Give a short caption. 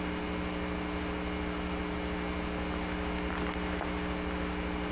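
Steady electrical hum with faint hiss from the recording itself.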